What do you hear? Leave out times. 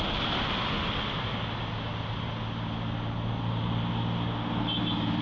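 Steady vehicle noise.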